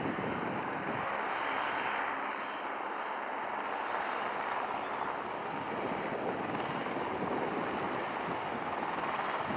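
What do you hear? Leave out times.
Light turbine helicopter running on a helipad: a steady, even engine-and-rotor noise that holds level throughout.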